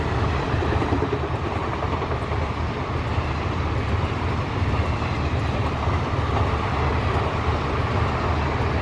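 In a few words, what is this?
passenger train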